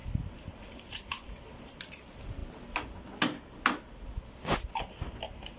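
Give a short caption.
An HP GT52 cyan plastic ink bottle being handled: scattered small plastic clicks and crinkles at irregular intervals.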